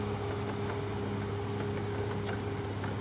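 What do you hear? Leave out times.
Caterpillar D6R XL crawler dozer's diesel engine running hard as it clears brush, a steady drone.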